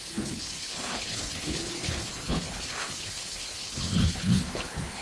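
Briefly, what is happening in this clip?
Domestic pigs grunting now and then over a steady hiss.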